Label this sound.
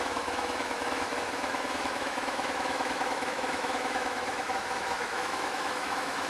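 motorcycle engine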